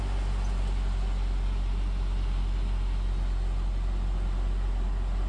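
Exhaust of a turbocharged Saab running at a steady idle, a low even rumble, while pouring out thick white smoke: the owner says the Garrett GT1752 turbo has blown and the engine is burning oil. The rumble cuts off abruptly just before the end.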